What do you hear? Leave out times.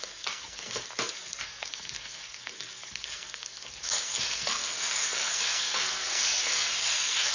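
Sliced beef frying in a cast-iron wok while it is stirred with a wooden spoon.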